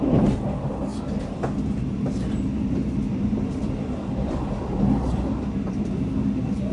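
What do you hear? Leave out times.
A moving passenger train heard from inside the carriage: a steady low rumble of the wheels running on the rails, with occasional sharp clicks and knocks.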